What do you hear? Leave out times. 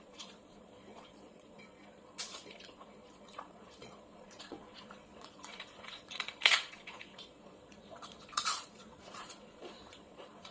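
Close-up eating sounds of people eating rice and curry by hand: chewing.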